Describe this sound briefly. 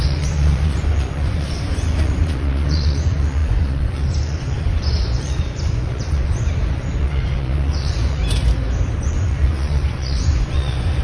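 Forest ambience.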